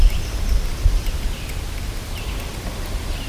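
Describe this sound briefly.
Outdoor ambience: faint birdsong chirping throughout.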